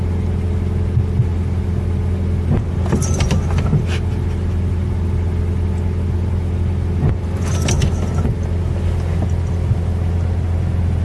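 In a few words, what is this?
windshield wiper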